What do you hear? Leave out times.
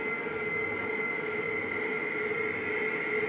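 A steady rushing drone with a few held tones over it, an ambient sound-design soundtrack for the dance.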